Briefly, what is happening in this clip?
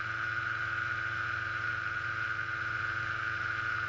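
Small aircraft engine running steadily at constant power in flight, heard from on board.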